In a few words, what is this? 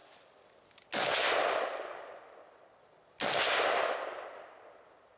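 rifle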